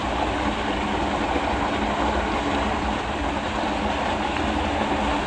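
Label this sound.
whirlpool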